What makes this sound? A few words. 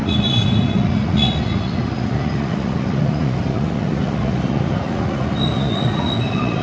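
traffic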